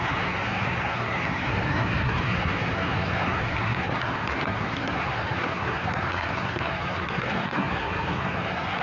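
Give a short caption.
Steady rain falling on lake water, an even hiss.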